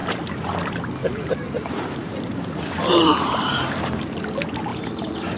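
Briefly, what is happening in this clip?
Water splashing and trickling as a large fish is scooped up and lifted out of shallow water, with scattered small splashes and drips.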